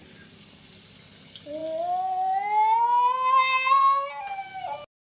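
Bathroom tap running steadily. About two seconds in, a child's voice rises over it in one long, loud, high-pitched cry that climbs steadily for about two and a half seconds, dips near the end and cuts off abruptly.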